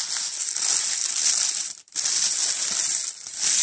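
Tissue paper and packaging crinkling and rustling as they are handled, with a brief break about two seconds in.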